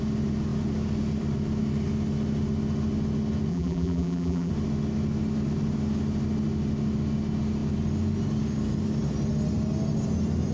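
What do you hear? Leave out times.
An ENC transit bus's engine and drivetrain heard from inside the cabin.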